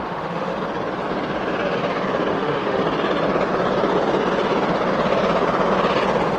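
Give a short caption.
Steam special train with Class 01 steam locomotive 01 066 approaching and passing.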